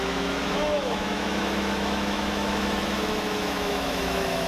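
Komatsu forklift's engine running steadily while it is driven, holding a fairly even pitch.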